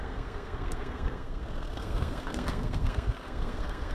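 Ibis Ripmo mountain bike rolling along dry dirt singletrack: a steady rumble of tyres on the dirt, with scattered small clicks and rattles from grit and the bike, and wind rushing over the microphone.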